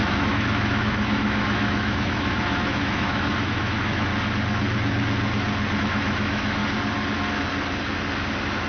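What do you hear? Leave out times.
Freight train of autorack cars rolling past, steel wheels running on the rails.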